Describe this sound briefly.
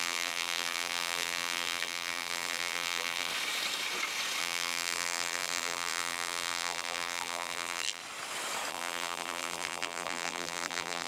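Steel spring-tooth harrow dragged over freshly spread crusher-run gravel, its teeth scraping and rattling through the stone in a steady grind.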